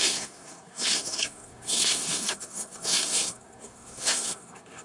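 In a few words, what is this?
footsteps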